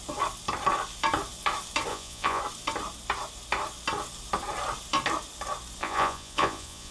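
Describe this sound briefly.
Minced garlic sautéing in a hot nonstick frying pan, stirred with a spatula: many irregular scrapes and taps of the spatula on the pan over a steady sizzle.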